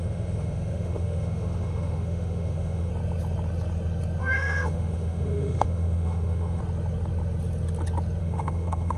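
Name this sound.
cat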